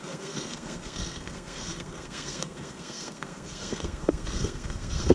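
Fly line being stripped in by hand through the rod guides, a soft rhythmic swish about two or three times a second. Wind rumbles on the microphone, growing from about three and a half seconds in.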